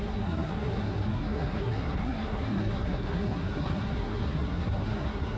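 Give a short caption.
SYM ADX 125 scooter's single-cylinder 125cc engine running flat out at about 110–117 km/h, near its top speed, a steady drone that holds one pitch. Heavy wind rush on the microphone at highway speed.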